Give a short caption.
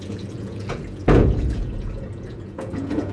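Kitchen tap running into a sink while things are handled and washed in it.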